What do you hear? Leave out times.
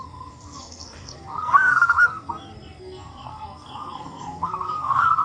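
Several zebra doves cooing, their rapid staccato coos coming in bouts that overlap and answer one another, with short pauses between bouts.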